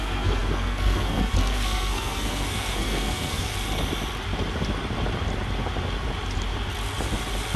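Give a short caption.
Wind rushing over a bike-mounted GoPro's microphone at race speed, with a steady road and tyre rumble underneath.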